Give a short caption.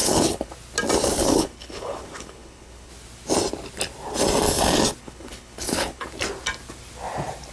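A person chewing and slurping glass noodles and braised pork, close to the microphone.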